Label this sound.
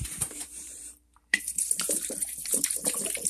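pouring water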